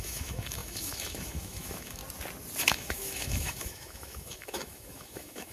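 Footsteps on a street with the low rumble of wind and handling on a hand-held phone's microphone, and a few sharp knocks around the middle.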